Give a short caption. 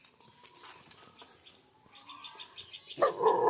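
Dry bamboo leaves and sheaths rustling and crackling, with scattered sharp clicks, as someone pushes through a bamboo clump.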